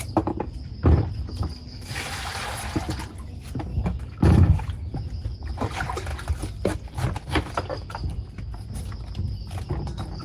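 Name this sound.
water pouring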